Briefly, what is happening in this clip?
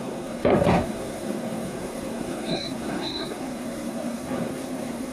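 Handheld gas blowtorch being lit.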